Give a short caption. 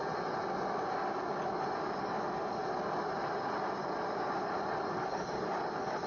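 Propane burner of a small Micro Mini melting furnace firing steadily, a constant rushing noise, while it heats a crucible of silver to melting.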